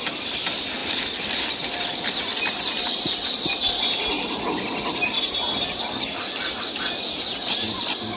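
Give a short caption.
Outdoor bird and insect chirping: a dense, rapid high-pitched chatter throughout.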